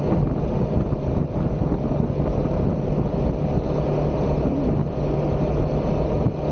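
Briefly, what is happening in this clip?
Steady drone of a motorbike under way: the engine running at an even speed, with road and wind noise.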